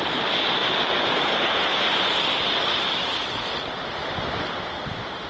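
Small waves breaking and washing up a sandy beach, with some wind on the microphone. The wash swells about half a second in and slowly fades off.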